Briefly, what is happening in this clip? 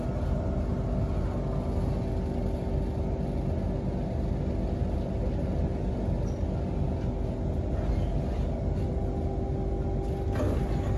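Inside a Kawasaki Heavy Industries C151 metro car running on the line: steady rumble and wheel noise with the whine of the traction equipment, its tones changing as the train slows into a station.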